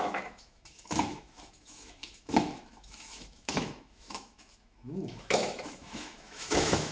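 A long cardboard box being handled on a wooden workbench, its packing tape slit open with a utility knife: a series of short scrapes, rustles and knocks about a second apart.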